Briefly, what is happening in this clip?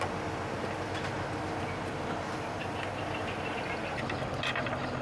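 Steady hiss of cooking on a gas stove: a pot of water at a rolling boil beside a wok of braising fish. A few light knocks come as chunks of sweet potato and yam are slid in from a bamboo basket with a ladle.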